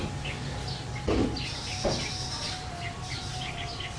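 Small birds chirping in the background, with one sharp knock about a second in and a fainter one a second later as hands fit a hose and cables on the motorcycle engine.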